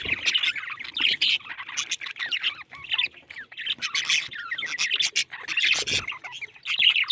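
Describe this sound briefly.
A flock of budgerigars chattering continuously, a dense mix of warbling chirps and squawks, with scattered sharp clicks among them.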